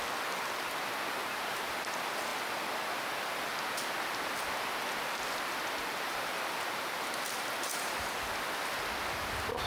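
Steady outdoor hiss with a few faint, crisp rustles and snaps as dry weed stems and seed heads are handled by hand for tinder.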